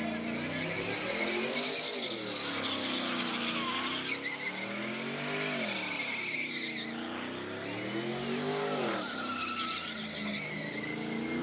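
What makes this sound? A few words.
car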